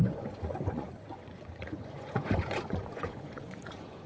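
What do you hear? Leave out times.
New sea ice cracking, creaking and knocking: thin ice and floes shift and bump against each other, giving irregular sharp cracks and knocks.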